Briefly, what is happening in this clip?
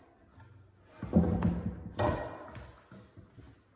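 A long wooden skirt board being pried and pulled off a staircase wall: about six wooden knocks and thumps as the board comes free and knocks against the wall and the bare wooden stairs, each ringing out briefly.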